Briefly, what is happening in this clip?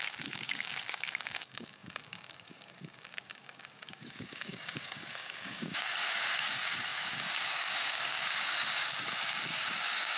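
Sea fish fillets frying in hot oil in a pan, sizzling steadily.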